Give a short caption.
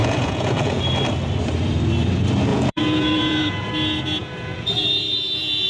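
Motor-driven juice blender running with a jar of mango juice on it, a dense steady whir.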